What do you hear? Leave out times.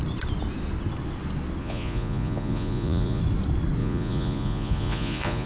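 Outdoor garden ambience.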